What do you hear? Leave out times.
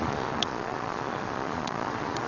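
Baltimore Metro Subway train standing at the platform with its doors open, its equipment giving a steady rumbling hum.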